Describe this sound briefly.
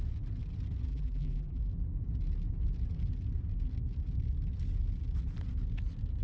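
Inside a moving car's cabin: a steady low rumble of engine and tyres on a rough, wet road, with scattered small clicks and knocks.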